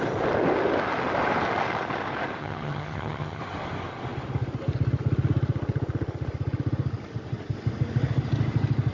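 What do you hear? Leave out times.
TVS Radeon 110 cc single-cylinder four-stroke motorcycle engine running as the bike is ridden, its pitch and loudness rising and falling with the throttle, with wind noise over it.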